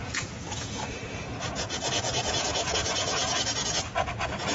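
Felt-tip marker colouring on paper: faint, quick back-and-forth scribbling strokes that start about two seconds in and stop about four seconds in.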